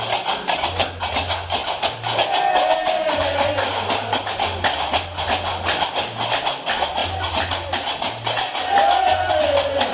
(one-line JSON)
{"title": "Marrakech: Trance gnouwa party/ Trance Gnouwa Abend", "latitude": "31.63", "longitude": "-7.99", "altitude": "466", "timezone": "Europe/Berlin"}